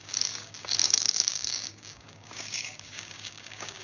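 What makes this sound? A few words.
crinkle book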